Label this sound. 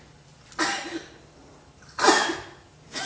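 choking woman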